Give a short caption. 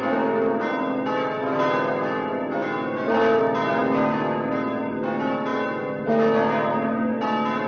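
Full peal of several church bells ringing together, their strikes overlapping in an irregular pattern with long ringing tones.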